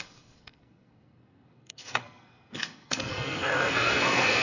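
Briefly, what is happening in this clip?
Several small sharp clicks and snaps of model parts being handled and fitted together.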